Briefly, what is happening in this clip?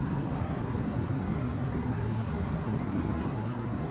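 Car engine idling: a steady low rumble.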